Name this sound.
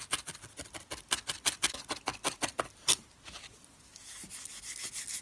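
felting needle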